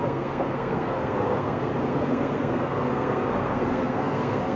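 Biscuit production line machinery, rotary moulder and conveyor belts, running: a steady mechanical hum with no distinct beats or strokes.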